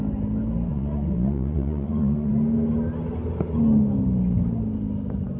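Engine of a safari vehicle running as it drives along, a steady low drone whose pitch rises and falls a little, with a sharp knock at the very start.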